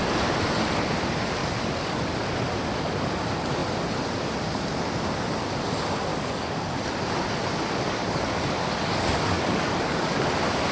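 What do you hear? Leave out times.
Storm-driven sea waves breaking over rocks and surging ashore: a steady, heavy rush of surf with wind buffeting the microphone.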